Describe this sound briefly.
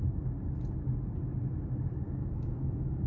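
Steady low rumble of a car driving slowly, heard from inside the cabin: engine and tyre noise.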